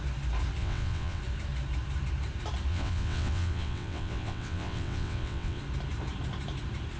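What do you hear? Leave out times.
Y1 diesel railcar running slowly along the track, its engine and wheels making a steady low rumble inside the driver's cab, with occasional clicks from the wheels over the rails.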